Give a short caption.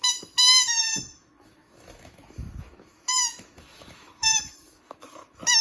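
Squeaker inside a plush monkey dog toy squeaking in short, high-pitched bursts as a dog bites and tugs on it, about ten squeaks in clusters. A few dull thumps come from the toy being handled.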